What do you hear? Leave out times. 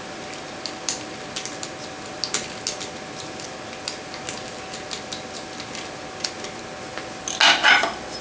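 Lock pick and tension wrench working in the keyway of a Keso 2000 pin-tumbler cylinder: scattered small metallic clicks and ticks.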